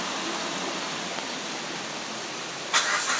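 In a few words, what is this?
car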